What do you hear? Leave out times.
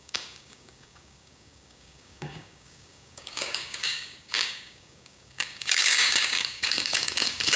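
Felt-tip markers clattering and rattling against each other in a jar as one is picked out, the loudest stretch, with several sharp clicks of caps and handling before and after.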